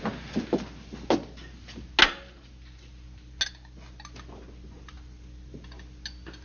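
Footsteps, a handful of knocks with the loudest about two seconds in. Then light clinks of a glass decanter against a small glass as a drink is poured: a sharp clink about three and a half seconds in, and a few smaller ones after it.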